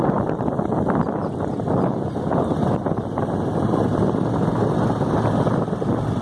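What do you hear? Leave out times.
Steady wind rush on the microphone of a moving motorcycle, with engine and road noise underneath.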